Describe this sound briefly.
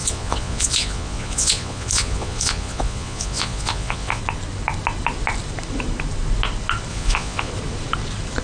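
Close-miked ASMR mouth sounds: wet tongue clicks and lip smacks, some in quick runs of several clicks in a row.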